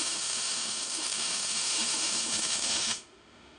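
MIG welding arc crackling as a bead is laid on a steel-tube trike frame, for about three seconds; it stops suddenly when the trigger is released.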